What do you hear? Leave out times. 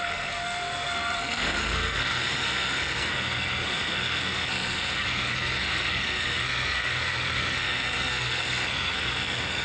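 Cushman Trackster tracked utility vehicle driving across a field, its engine running steadily under load.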